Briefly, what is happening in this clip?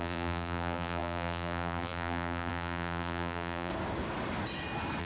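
Freight cars of a Norfolk Southern train rolling slowly past: a steady rumble and rattle of steel wheels on rail.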